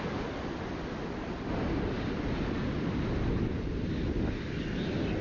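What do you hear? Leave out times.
Ocean surf breaking and washing up a sandy beach, with wind buffeting the microphone throughout.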